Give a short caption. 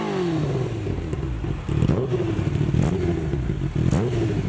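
Kawasaki H2's supercharged inline-four running through a RaceFit carbon and titanium slip-on exhaust on the stationary bike. It idles evenly.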